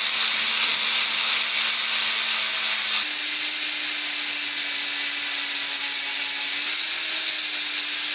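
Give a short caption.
Angle grinder running at speed, its abrasive disc grinding the steel jaws of old rusty pincers: a steady hiss of grinding over the motor's whine, which jumps abruptly in pitch several times.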